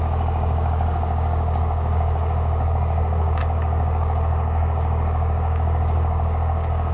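A vehicle engine idling steadily, with a couple of faint clicks.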